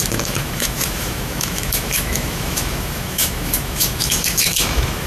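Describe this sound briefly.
Small spring-action thread snips clicking and cutting in short, scattered snips, in clusters, as tape is picked and cut away from under the button stitching.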